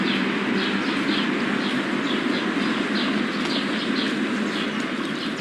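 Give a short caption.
Birds chirping over and over in short, quick calls above a loud, steady rushing noise.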